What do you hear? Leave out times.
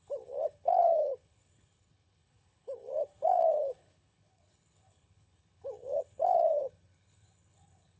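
Spotted dove cooing: a short phrase of about three low coos.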